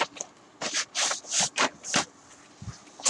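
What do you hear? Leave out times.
HP DeskJet GT 5810 ink-tank printer printing its head-cleaning results page after a cleaning cycle on a clogged print head: an irregular run of short scraping, swishing sounds from the carriage and paper feed.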